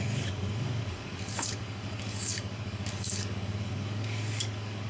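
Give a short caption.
Fillet knife blade drawn along a handheld whetstone to sharpen it.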